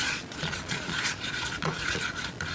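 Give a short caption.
Paint being stirred fast in a small plastic cup with a stirrer: a continuous rapid scraping against the cup's sides and bottom, broken by a few short pauses.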